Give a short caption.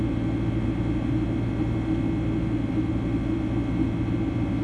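Boeing 767-300ER jet engine noise heard inside the cabin beside the wing in flight after takeoff.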